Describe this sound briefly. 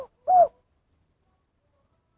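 Spotted dove cooing.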